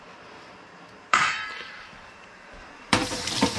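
A single sharp clink with a ringing tail about a second in. About three seconds in, a kitchen faucet is turned on and water runs into a stainless steel sink, with another clink under the running water.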